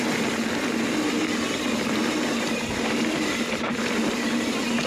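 Mountain bike rolling down a dirt singletrack: steady tyre and riding noise, with one sharp knock nearly four seconds in.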